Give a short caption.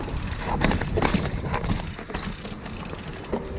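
Specialized Turbo Levo SL e-mountain bike ridden over a rough dirt trail: tyres rumbling on the ground, with irregular clattering knocks and clicks from the bike as it crosses bumps.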